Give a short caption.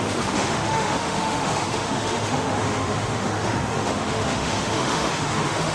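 A looping ring ride's train of cars running round and round the inside of its vertical ring track: a loud, steady rolling noise that never lets up.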